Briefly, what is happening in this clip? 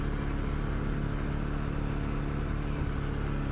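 ATV engine running under way while riding, a steady drone whose pitch rises and falls a little with the throttle.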